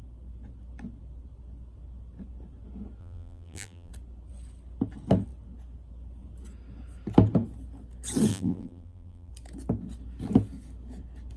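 Hard clear acrylic plastic being handled: a few sharp knocks and taps, with short rubbing and scraping sounds, the loudest about seven and a half and ten and a half seconds in, over a low steady hum.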